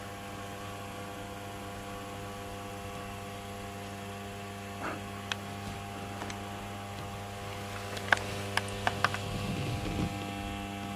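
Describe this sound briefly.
Steady mains hum from a Rock-Ola Rhapsody 160 jukebox's valve amplifier, switched on with no record playing.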